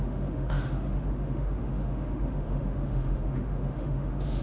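Steady low hum of room background noise, with faint soft brushing of hands rubbing sunscreen into the skin of the face and neck about half a second in and again near the end.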